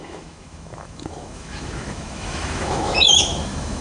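A bird gives a short, wavering high chirp about three seconds in, over a faint background hiss that slowly grows louder.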